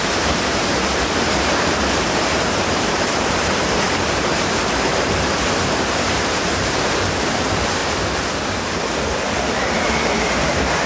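Rushing water in a river rafting ride's channel: water churning along the flume and pouring over its walls, a steady, even noise.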